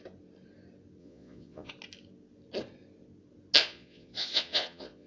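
Noise putty (fart slime) squished in its small plastic pot, giving a run of short squelching pops at irregular spacing, the loudest a little past halfway, with a quick cluster near the end.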